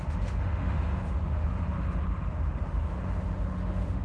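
Steady low vehicle rumble heard inside a car cabin.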